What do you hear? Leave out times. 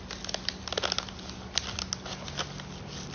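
Plastic packaging crinkling and tearing as a muffin-mix pouch is handled and torn open, with plastic food-service gloves rustling.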